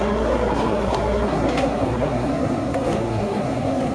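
Lorry engine and road noise heard inside the cab while driving, steady throughout, with a few light clicks or rattles.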